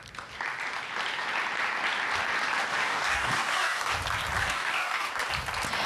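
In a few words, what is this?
applause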